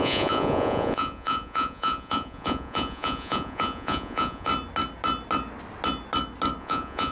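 Blacksmith's hand hammer striking a red-hot arrowhead bar on the horn of the anvil in a quick, even rhythm of about four blows a second, each blow leaving a short ringing note, with a brief break about five and a half seconds in. The blows are refining the neck between the arrowhead and its rolled socket. Before the hammering starts there is about a second and a half of steady noise.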